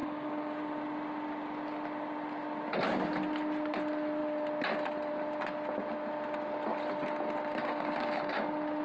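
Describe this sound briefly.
Rear-loader garbage truck compacting cushions and household junk: a steady droning hum from the truck's packer machinery, broken by sharp cracks and snaps as things in the hopper break.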